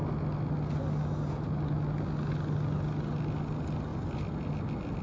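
Steady distant engine drone: a constant low hum over an even wash of background noise.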